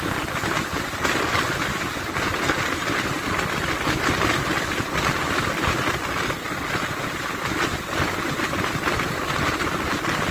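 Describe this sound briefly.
Steady rushing road and wind noise of a vehicle on the move.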